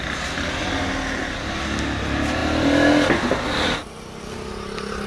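A motor vehicle engine running and growing louder, cut off abruptly about four seconds in, after which a quieter engine hum with a steady low tone continues.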